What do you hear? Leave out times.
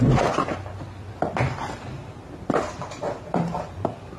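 Flour scooped with a plastic spatula out of a plastic bag into a bowl of cake batter: scattered soft taps, scrapes and bag rustles, some eight or nine in all.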